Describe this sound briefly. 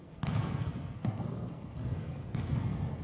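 Basketballs bouncing irregularly on a hardwood gym floor.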